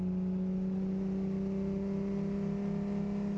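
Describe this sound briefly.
A race car's engine heard from inside its stripped cabin while racing.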